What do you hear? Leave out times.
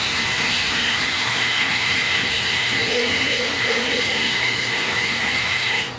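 InStyler rotating hot iron running: its motor whirs steadily with a thin high whine as the heated barrel spins through the hair.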